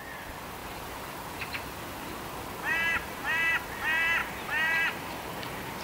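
A crow cawing four times in a row, about two-thirds of a second apart, starting about halfway through.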